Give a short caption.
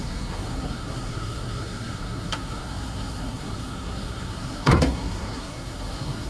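Truck driving through a parking structure.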